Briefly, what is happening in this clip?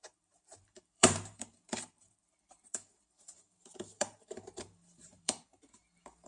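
Scattered clicks and knocks of a plastic speaker cover being handled and pressed into place on the underside of a Panasonic Toughbook CF-18 laptop.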